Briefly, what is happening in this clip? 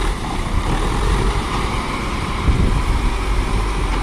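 Caterpillar 936F wheel loader's diesel engine running hard while the machine drives and works its bucket, its note swelling and easing with the throttle.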